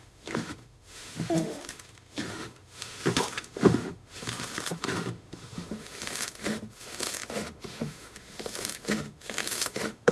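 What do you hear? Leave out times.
Hands squishing, pressing and folding a large mound of slime, giving a dense run of irregular sticky crackles and clicks.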